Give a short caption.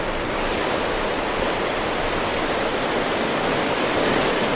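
Sea waves washing in over a shore of rounded stones.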